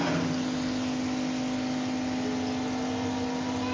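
A spoon knocks once against the aluminium kadhai, then a steady machine hum with a low, even tone runs on.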